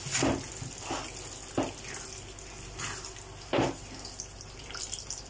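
Thick chilli con carne simmering in a frying pan and being stirred with a silicone spatula: several short wet strokes through the sauce, the loudest about half a second in and near four seconds, over faint bubbling.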